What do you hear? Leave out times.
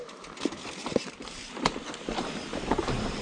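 Irregular clicks and scuffs of footsteps and mountain bikes being handled on a dirt trail.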